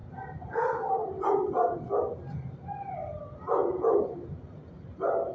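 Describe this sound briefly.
Dog barking repeatedly in short bunches of barks.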